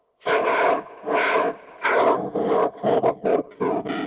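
A voice processed through the Okita, a DIY 10-band analog vocoder: robotic, buzzy speech in word-length bursts, starting about half a second in.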